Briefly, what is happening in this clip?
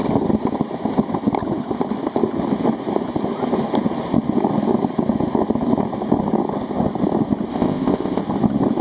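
Sledge sliding fast over packed snow and ice.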